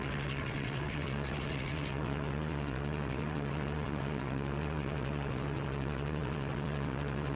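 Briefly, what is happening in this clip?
Engine powering a Frick sawmill, running at a steady speed.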